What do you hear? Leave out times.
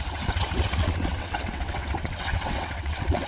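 Feet wading and splashing through shallow muddy water in a flooded rice paddy, a rope dragged through the water alongside, in many small irregular splashes over a steady low rumble.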